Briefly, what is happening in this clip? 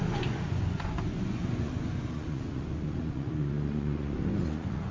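Low, steady motor-vehicle rumble.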